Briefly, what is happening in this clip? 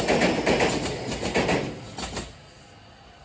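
JR West 227 series eight-car electric train passing close at speed, its wheels clattering over the rail joints in a steady rhythm.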